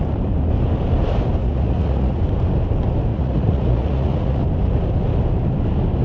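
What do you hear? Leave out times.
Steady wind noise on the microphone over the low rumble of a boat underway at sea.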